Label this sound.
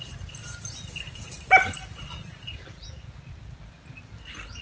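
dog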